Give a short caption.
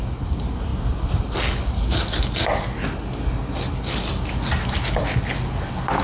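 Knife slicing through smoked, sauced St. Louis-style pork spareribs on a plastic cutting board, with irregular short clicks and taps as the blade cuts between the bones.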